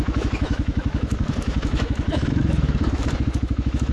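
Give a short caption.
Hero XPulse 200's single-cylinder engine idling with an even, rapid pulse.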